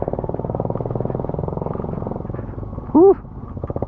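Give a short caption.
Motorcycle engines running at low road speed, the exhaust beating in a rapid, even pulse.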